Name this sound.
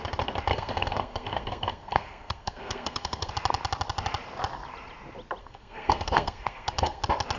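paintball marker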